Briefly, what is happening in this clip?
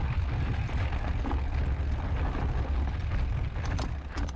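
Wind buffeting the microphone of a camera riding on a mountain bike, with the tyres rolling over sandstone slickrock and dirt.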